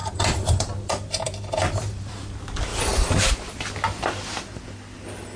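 Clicks and knocks of hands working the controls of a valve radio: a few sharp clicks in the first two seconds, a brief rustle around three seconds and another click a little after four seconds. A faint steady low hum lies underneath.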